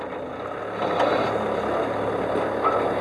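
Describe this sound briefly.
2012 Caterpillar 246C skid steer loader's diesel engine running steadily while the loader arms are raised and lowered.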